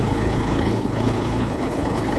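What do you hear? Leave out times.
Hero Xpulse 200's single-cylinder four-stroke engine running at low revs that rise and fall a little as the motorcycle is ridden over a very rocky track, under a steady haze of ride noise.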